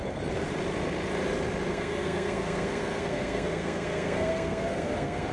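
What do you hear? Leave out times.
Go-kart engine running hard around a track.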